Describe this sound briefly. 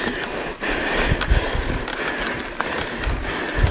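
Mountain bike riding fast on a dirt trail, heard on the rider's camera: wind buffeting the microphone, tyres on loose dirt, and the bike clattering over bumps.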